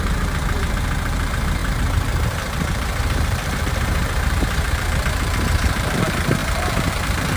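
Engine of a 1926 Haynes fire truck idling with a steady low rumble.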